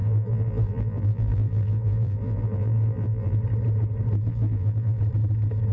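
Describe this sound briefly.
Steady, loud low rumble of wind and road vibration on a handlebar-mounted GoPro Hero 2 as a bicycle rides along city streets.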